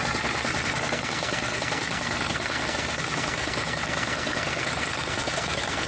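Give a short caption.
Model flame-eater (vacuum) engine running steadily with a rapid, even clatter from each cycle of its piston and valve. It is the sound of the engine freshly adjusted and running well.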